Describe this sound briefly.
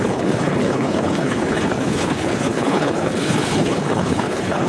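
Steady rushing noise aboard a sailboat underway.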